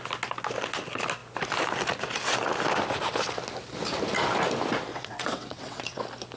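Gear being handled and unpacked from a backpack: irregular soft rustling and crinkling with small taps.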